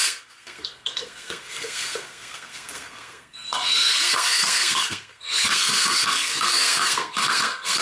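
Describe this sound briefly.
Cordless drill-driver running in several bursts with pauses between, its motor whine rising and falling in pitch with the trigger as it works into wooden beams.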